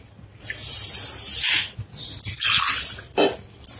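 Buttermilk poured from a small glass bowl into a glass bowl of semolina batter, splashing in several short pours.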